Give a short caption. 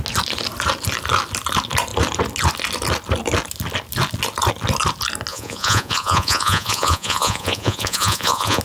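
Close-miked chewing of grilled mullet gizzard: a dense, continuous run of small sharp crunching clicks as it is bitten and chewed.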